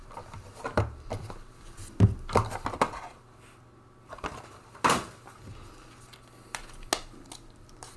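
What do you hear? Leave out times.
A Panini Mosaic football hanger box being opened by hand: the cardboard box handled and the pack's silver wrapper torn open, in a series of irregular short rips and crinkles.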